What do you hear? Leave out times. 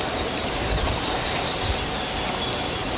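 Wetland ambience: a steady faint hiss.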